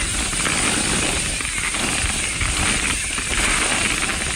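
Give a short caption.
Steady wind rush buffeting the microphone, with low tyre rumble from a mountain bike being ridden along a trail.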